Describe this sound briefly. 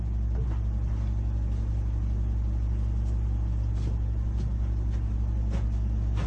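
A steady low machine hum with a few faint ticks and knocks.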